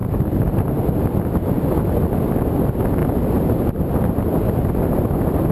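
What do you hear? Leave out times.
Airflow rushing over the onboard camera's microphone on a radio-controlled glider in flight: a loud, steady, low buffeting wind noise.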